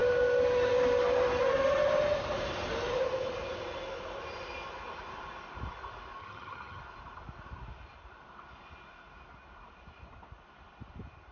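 A passenger train running past and away, its locomotive's two-tone horn sounding in alternating high and low notes for the first few seconds. The rumble of the train then fades steadily as it recedes.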